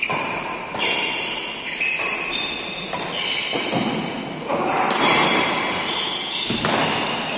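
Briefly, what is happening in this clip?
Badminton racquets hitting a shuttlecock back and forth in a doubles rally, sharp hits and thuds echoing in a large hall, with short high squeaks from players' shoes on the court.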